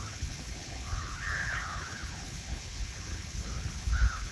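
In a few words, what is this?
bird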